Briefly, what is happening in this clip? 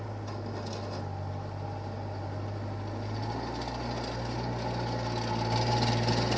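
Terex PT-50 tracked skid steer's four-cylinder Perkins diesel running.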